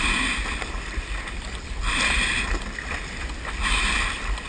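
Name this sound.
paddle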